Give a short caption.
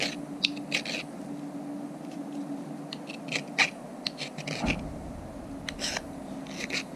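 Hand file scraping over the cut edge of a small piece of aluminium in short, irregular strokes, deburring the rough edge left by the chop saw.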